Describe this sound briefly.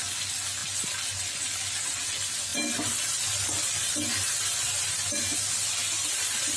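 Potato and onion strips sizzling in oil in a steel wok, stirred with a steel spatula that scrapes and knocks against the pan.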